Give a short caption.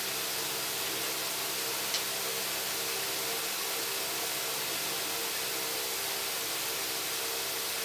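Electric fan running steadily.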